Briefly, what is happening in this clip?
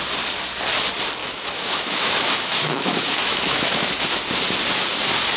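Thin black plastic bin bag rustling and crackling unevenly as it is handled and a pillow is pushed inside it.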